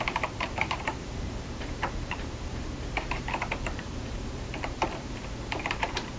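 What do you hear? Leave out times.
Typing on a computer keyboard: runs of quick key clicks broken by short pauses.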